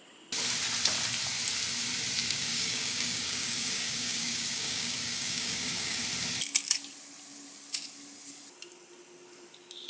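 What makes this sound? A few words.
frying pan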